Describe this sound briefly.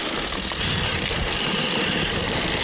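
Mountain bike rolling fast over a dirt forest trail: a steady rumble of tyres on dirt, with frequent small rattles and knocks from the bike over bumps.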